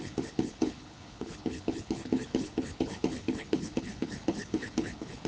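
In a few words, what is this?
colour pencil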